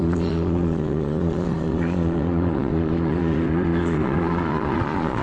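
Road traffic on a main road: a steady low engine hum, with a car approaching and its tyre noise growing louder near the end.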